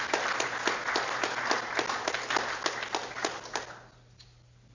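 Audience applauding; the clapping thins and dies away about four seconds in.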